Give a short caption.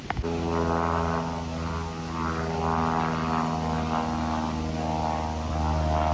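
Propeller airplane flying overhead: a steady droning hum with a clear pitch.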